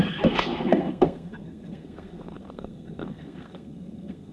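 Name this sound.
horse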